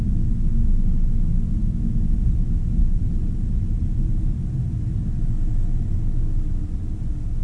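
Steady low rumble of a car's engine and tyre noise, heard from inside the cabin as the car drives and slows behind stopped traffic.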